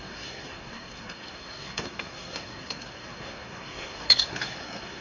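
Steady rain patter with a few faint taps, and one sharp glass clink about four seconds in as a schnapps bottle and a small glass are handled.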